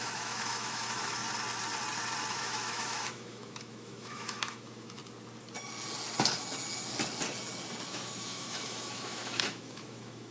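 Small electric motor of a Lego train layout whirring steadily, then cutting off abruptly about three seconds in, followed by a few light clicks.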